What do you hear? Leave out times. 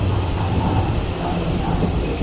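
Tokyo Metro Marunouchi Line 2000 series train rolling slowly alongside the platform as it brakes to a stop.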